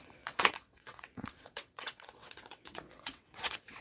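Brown foil-lined MRE wrapper crinkling as the protein bar is pulled out of it, in a string of irregular crackles.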